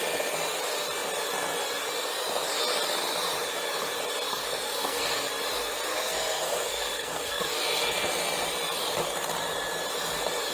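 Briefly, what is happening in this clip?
Electric hand mixer running on high, its beaters whirring through thick chocolate buttercream frosting in a glass bowl, with a few brief clicks.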